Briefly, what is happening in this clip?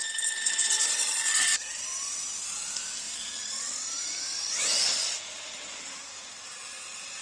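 HPI Savage Flux XL electric RC monster truck driving on wet pavement, its brushless motor and gears whining and rising and falling in pitch as it speeds up and slows.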